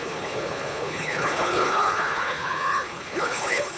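Anime battle soundtrack: a dense, steady rushing roar of effects, with a long pitched cry sliding slowly upward through the middle and short shouted voice syllables near the end.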